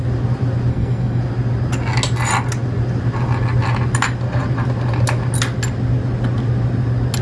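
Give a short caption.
Ratchet wrench and socket working the bolts on a metal tomato slicer, giving irregular sharp metallic clicks and clinks, some in quick clusters, over a steady low hum.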